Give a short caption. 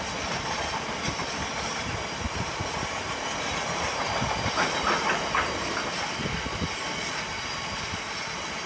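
A freight train of bogie tank wagons rolling past, the wagon wheels clattering over the rail joints.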